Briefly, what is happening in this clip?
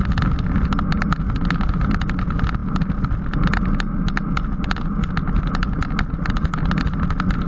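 Steady, loud wind rushing over the microphone with road rumble, from a racing bicycle ridden at speed.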